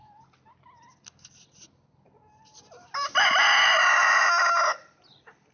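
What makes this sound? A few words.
rooster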